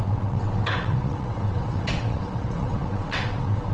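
Three sharp knife cuts on a wooden cutting board, about a second apart, as vegetables are cut by hand, over a steady low hum.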